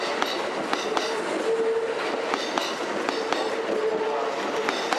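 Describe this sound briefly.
Kintetsu electric train running through the station's pointwork, its wheels clacking over the rail joints and switches.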